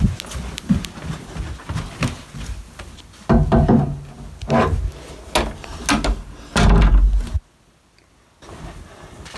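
A hammer striking something hard: about half a dozen heavy thuds over three seconds, the loudest near the end of the run, then the sound cuts out suddenly.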